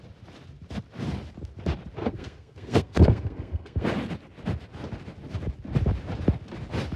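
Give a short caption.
Irregular knocks, thuds and rubbing from a phone being handled right against the microphone while the person holding it moves about.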